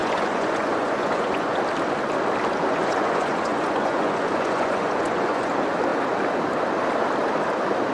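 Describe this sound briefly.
River water flowing and swirling over rocks in a shallow stream: a steady, even rushing, with a few brief small splashes now and then.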